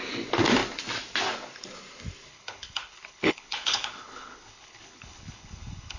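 Small screwdriver clicking and scraping on the screws of a laptop's hard drive caddy as they are undone: a few light, irregular clicks and taps.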